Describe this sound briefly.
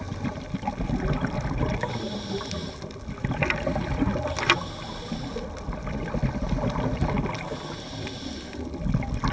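Scuba diving regulator breathing underwater, with exhaled bubbles rushing and gurgling.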